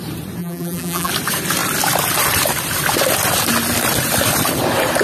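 Hands squeezing and crumbling a soaked block of sandy mud under water in a plastic basin, with water sloshing and dribbling. The wet crumbling grows busier with many small crackles from about a second in.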